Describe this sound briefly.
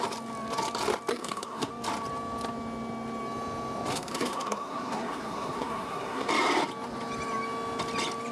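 Kubota KX080 excavator running with a steady mechanical hum and whine, its bucket breaking and scraping concrete in the pool wall with many irregular knocks and cracks.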